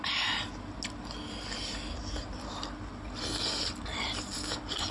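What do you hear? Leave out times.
Close-miked eating sounds: chewing.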